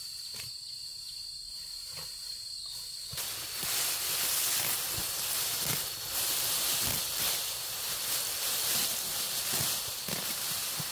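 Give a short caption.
Insects droning with a steady high-pitched note.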